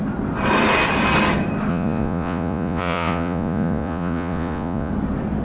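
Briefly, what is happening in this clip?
Paper tea filter rustling as it is handled and opened.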